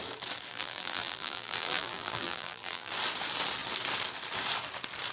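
Plastic packaging crinkling continuously as it is handled, with many small crackles.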